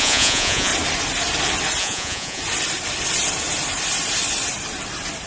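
Loud rush of a flash-flood torrent, with the crash and rumble of a roadside shop and the road's edge collapsing into the water. It comes up suddenly at the start and eases off near the end.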